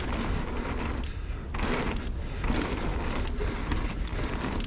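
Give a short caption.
Mountain bike riding fast down a dirt and gravel trail: continuous wind rush on the camera microphone and tyre noise, with frequent knocks and rattles from the bike over bumps and a few heavier thumps.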